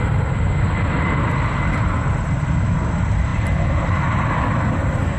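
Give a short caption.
Jet airliner's turbofan engines spooling up for takeoff.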